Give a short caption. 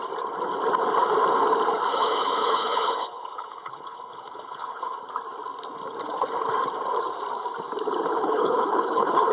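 Underwater sound through a waterproof camera's microphone: a steady muffled rumble of water and a diver's scuba regulator breathing.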